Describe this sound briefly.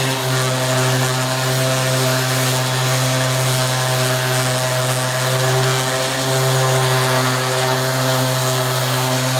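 DeWalt random orbit palm sander starting up and running steadily while sanding a wooden axe handle with coarse 60-grit paper.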